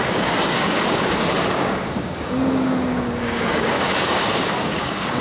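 Small sea waves breaking and washing up on a sandy shore, the surf swelling and easing, with wind buffeting the microphone.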